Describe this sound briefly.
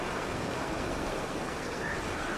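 Steady rush of surf.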